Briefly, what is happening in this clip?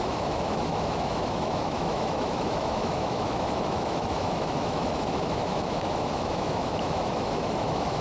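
A mountain headwater stream rushing over boulders and small riffles in a steady, even flow.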